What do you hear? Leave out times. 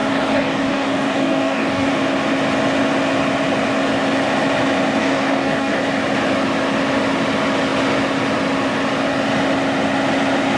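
Tracked John Deere S780 combine running steadily at high speed, a loud even hum with a strong steady tone.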